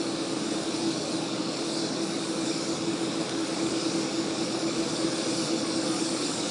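Steady jet whine and rushing noise of a parked airliner on the apron, a constant hum with a hiss above it.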